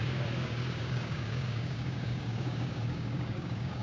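Motorcycle engines idling, a steady low drone with no revving.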